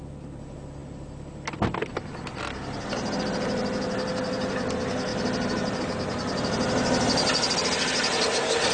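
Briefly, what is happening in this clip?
Car engine idling with the automatic transmission in Drive and the brake held, picked up close to the underside of the car.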